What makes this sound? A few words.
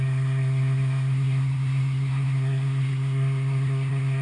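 RC airplane motor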